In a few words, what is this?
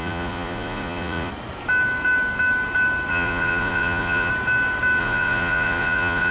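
crossing bell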